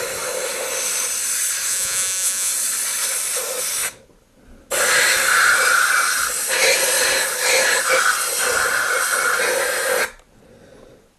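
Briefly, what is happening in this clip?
Compressed-air solvent spray gun blasting a jet of thinners over a cylinder head: a loud, steady hiss.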